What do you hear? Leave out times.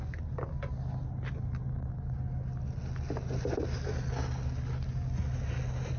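Rustling of plastic wrapping and a cardboard shoe box being handled.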